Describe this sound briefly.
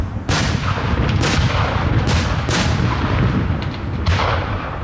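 Aerial fireworks display.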